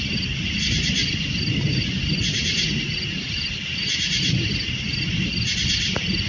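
Night insects calling: a short rasping call repeats about every second and a half over a steady high trill, with a faint low rumble underneath.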